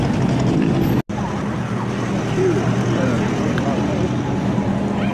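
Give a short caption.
Classic cars driving slowly past one after another, their engines running at low speed and swelling as each one comes near.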